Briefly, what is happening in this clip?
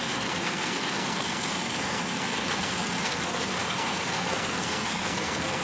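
Tracked rice combine harvester's engine running steadily, a loud, even drone.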